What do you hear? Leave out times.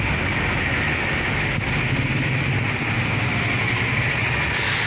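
Steady din of a busy road in traffic: the engines and tyres of cars, vans, trucks and motorcycles running close by, heard from a vehicle moving among them.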